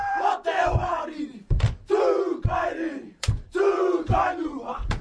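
A group of men chanting and shouting a war dance in unison, in loud short phrases, with a heavy thump about once a second.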